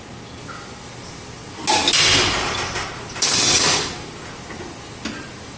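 A wrench clanking and scraping against steel pipe fittings, twice: once about one and a half seconds in and louder about a second and a half later, each sound fading quickly.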